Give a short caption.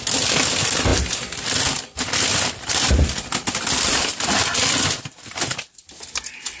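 Grocery bags and packaging crinkling and rustling in irregular bursts as groceries are handled and put away, with a few dull knocks.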